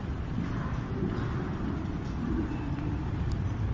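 Steady low background rumble of a large building lobby, with a faint sharp click about three and a half seconds in.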